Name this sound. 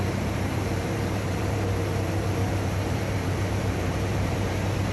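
crane truck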